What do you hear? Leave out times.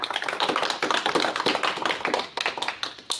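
Small audience applauding, many hands clapping quickly.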